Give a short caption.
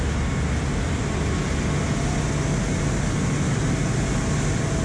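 Ship's engines running under way with a loud, steady drone and low hum, with a few faint steady tones riding above it.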